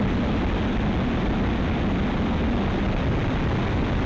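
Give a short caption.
Loud, steady rush of airflow over a small camera mounted on a radio-controlled EUROS thermal glider model in flight, with a low hum that wavers slightly in pitch.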